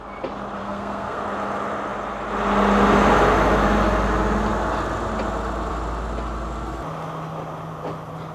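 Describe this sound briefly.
Passenger train moving off, a steady rumble with its wheels clicking over rail joints, the clicks coming faster and louder.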